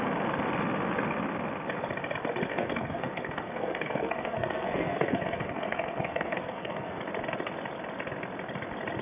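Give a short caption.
Fresh Breeze Monster two-stroke paramotor engine and propeller running steadily in flight. It grows louder.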